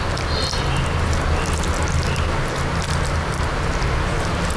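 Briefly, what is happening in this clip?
Fingers mashing and mixing rice with sukto on a metal plate: soft squishing with small scattered clicks, over a low steady hum.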